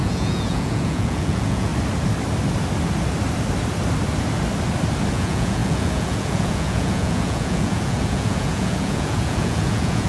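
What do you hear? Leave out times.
Sheep River's waterfall and rapids rushing: a steady, even wash of water noise with no breaks.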